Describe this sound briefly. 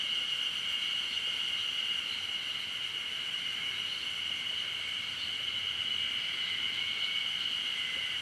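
Steady insect chorus: a continuous high-pitched drone that holds without a break, with a fainter, lower-pitched band beneath it.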